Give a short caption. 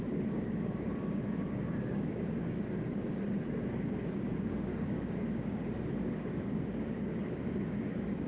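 Steady rumble of a Los Angeles Metro C Line light-rail train, heard from inside the car as it runs.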